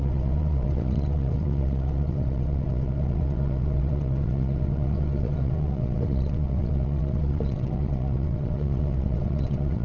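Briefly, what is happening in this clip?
Semi truck cruising at highway speed, heard from inside the cab: a steady low engine drone with road and tyre noise.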